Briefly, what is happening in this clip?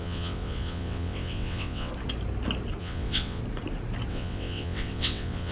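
Close-miked chewing: soft wet mouth clicks and lip smacks scattered throughout, with a few sharper clicks standing out.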